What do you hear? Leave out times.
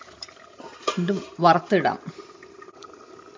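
Thick lentil and drumstick-leaf curry simmering in a stainless steel pot on a gas stove, with a metal spoon stirring it, heard faintly between short phrases of speech.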